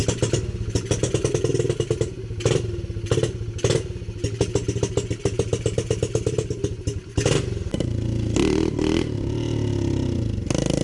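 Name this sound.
pit bike engine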